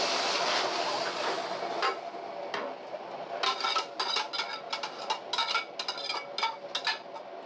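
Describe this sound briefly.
Beef brisket and its braising liquid poured from a steel pot into a hot iron wok.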